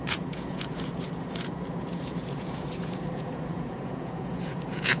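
Serrated knife scoring the skin of a ripe prickly pear held in gloved hands: faint scratchy cutting sounds, with two sharper crisp ones just after the start and near the end, over a low steady hum.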